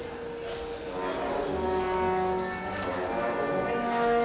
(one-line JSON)
{"title": "Südviertel, Essen, Deutschland - essen, philharmonie, alfred krupp concert hall, orchestra rehearsal", "date": "2014-06-03 12:00:00", "description": "Im Alfred Krupp Saal der Philharmonie Essen. Der Klang einer Probe des Sinfonieorchesters Teil 3 - Ende der Probe - Pause\nInside the Alfred Krupp concert hall. The sound of a rehearsal of the symphonic orchestra - part 3 - end of the rehearsal - break\nProjekt - Stadtklang//: Hörorte - topographic field recordings and social ambiences", "latitude": "51.45", "longitude": "7.01", "altitude": "104", "timezone": "Europe/Berlin"}